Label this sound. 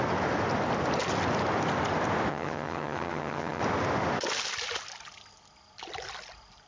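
fish splash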